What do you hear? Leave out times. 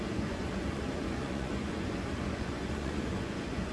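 Steady low hum inside the cabin of a car standing with its engine idling and the air conditioning running.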